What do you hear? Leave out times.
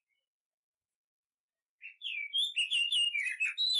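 Oriental magpie-robin singing.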